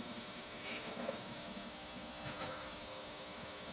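Steady electrical hum and hiss, with a few faint, brief handling sounds as a small tool works at the oil pressure relief valve piston and spring in an engine timing cover.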